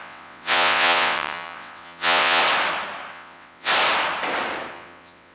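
Three .45 ACP shots from an FN FNP-45 pistol, about a second and a half apart, each sharp crack ringing out in the echo of an indoor range and dying away before the next.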